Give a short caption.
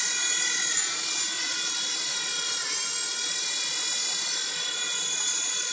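Mini 4-channel electric RC helicopter flying, its small electric motors and rotor blades making a high-pitched whine. The pitch rises and falls repeatedly as it hovers and moves.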